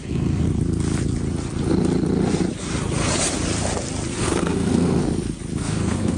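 Domestic cat purring loudly right at the microphone, a low rumble that swells and eases with each breath.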